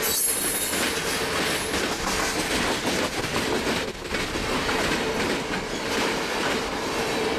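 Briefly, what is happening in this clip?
Freight cars of a CN mixed freight train rolling past close by, their wheels clattering steadily over the rail joints.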